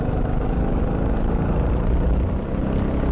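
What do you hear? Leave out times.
Honda 390 cc single-cylinder four-stroke kart engine at racing speed, heard from the driver's seat.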